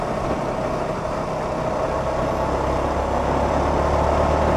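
Yamaha XSR155's single-cylinder engine running steadily under way, with road noise, getting gradually louder.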